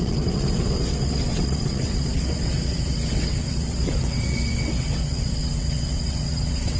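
Steady high-pitched chorus of insects such as crickets, with two brief knocks, one about two and a half seconds in and a louder one near the end.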